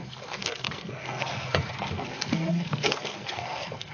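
Wet gill net being handled aboard a small wooden outrigger boat: water trickling and dripping off the mesh, with scattered knocks and clicks against the hull.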